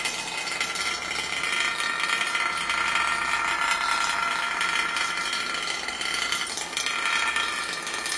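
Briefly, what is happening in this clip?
Small battery-powered vibrating toy bugs buzzing and rattling against the inside of a plastic bowl.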